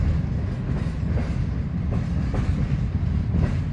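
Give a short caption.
Empty open-top freight wagons rolling past, their wheels rumbling and clacking steadily over the rail joints.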